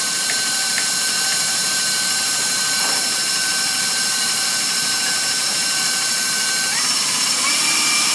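Electric stand mixer running steadily, its whisk whipping heavy cream, with a motor whine whose pitch steps up about six and a half seconds in. Faint regular clicks of a paring knife meeting a plastic cutting board run alongside.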